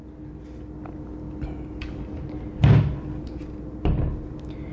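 Handling noise from a Saiga 12 AK-pattern shotgun being lifted off a table: a sharp thud about three seconds in and a smaller clunk about a second later, with a few faint clicks. A faint steady hum runs underneath.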